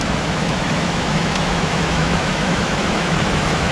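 Steady rush of a river flowing past.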